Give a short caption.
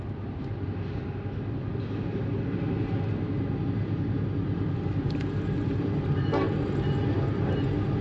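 Low steady mechanical rumble with a hum running through it, slowly growing louder.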